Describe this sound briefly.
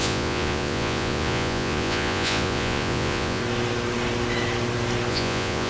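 Electric potter's wheel motor running with a steady hum.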